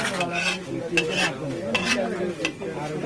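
Perforated metal ladle clinking and scraping against a steel frying pan as aloo chops are scooped out of hot oil, with several sharp clinks over the sizzle of the frying oil.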